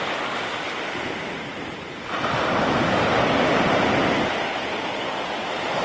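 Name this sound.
sea waves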